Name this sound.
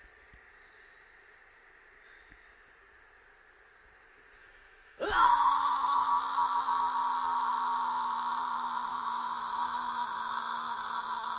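singing voice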